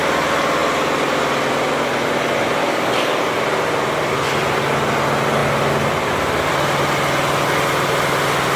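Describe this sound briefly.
Richpeace 20-head flat embroidery machine stitching at 1200 RPM: a loud, steady, continuous mechanical running sound.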